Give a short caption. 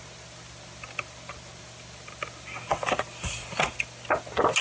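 Hands handling photo prints close to the microphone.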